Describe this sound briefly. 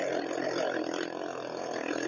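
Motorcycle engines running hard as riders circle the wooden wall of a well-of-death drum.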